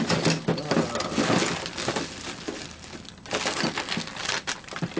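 Hands rummaging through things on a workbench: irregular rustling and crinkling with scattered light clicks and knocks.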